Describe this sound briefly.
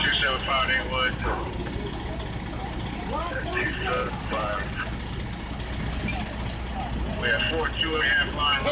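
A large vehicle's engine idling with a steady low hum, most likely the ambulance parked beside the crowd.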